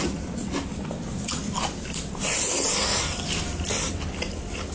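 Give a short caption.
Close-miked eating of rice and pangas fish curry by hand: wet squishing as fingers mix the rice and curry.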